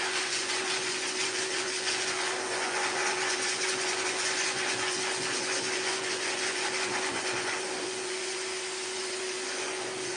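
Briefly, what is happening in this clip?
K9 heavy-duty dog dryer blowing hard through its hose and nozzle: a loud, steady rush of air with a constant hum under it. The rush shifts a little as the nozzle is moved over the dog's thick coat.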